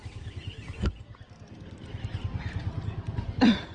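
A Major Craft Ceana 2500 HG spinning reel being cranked fast against a hooked fish, a rapid low rattle that runs on evenly. There is a sharp knock about a second in and a short cough-like grunt near the end.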